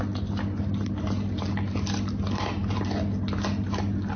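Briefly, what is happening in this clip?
English springer spaniel chewing a raw chicken wing, the bones cracking in irregular sharp crunches. A steady low hum runs underneath.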